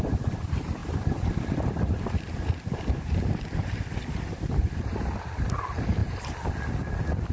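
Wind buffeting the microphone in uneven gusts, giving a loud, rough low rumble, with a faint steady high whine underneath.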